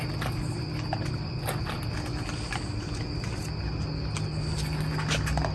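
Steady chirring of crickets and other night insects over a low steady hum, with scattered small clicks and crunches of puppies eating dry kibble from metal bowls.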